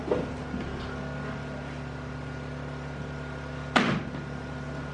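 A steady mechanical hum made of several even tones, with a sharp knock about four seconds in and a lighter one near the start.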